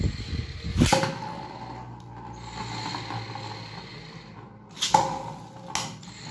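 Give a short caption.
Two Beyblade Burst spinning tops, a Roktavor and a Valtryek V2, launched for a battle.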